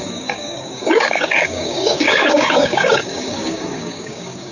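Gulping a drink from a can: a few irregular swallowing and liquid sounds over about two seconds, then quieter.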